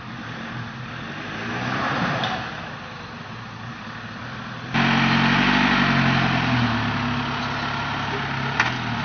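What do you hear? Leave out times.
Holden Colorado ute's engine working at low speed through a deep, muddy rut, its revs rising and falling again and again as it crawls.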